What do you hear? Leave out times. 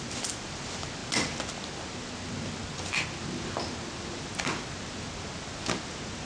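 Seven short, sharp clicks at irregular intervals.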